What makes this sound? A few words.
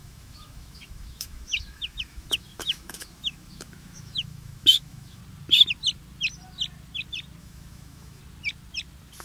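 grey francolin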